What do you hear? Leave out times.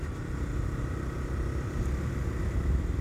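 TVS Raider 125's single-cylinder engine running as the motorcycle rides along at road speed, under a steady low rumble.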